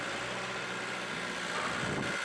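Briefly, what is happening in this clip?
Wismar railcar's engine running steadily at low revs as the railcar moves slowly and stands.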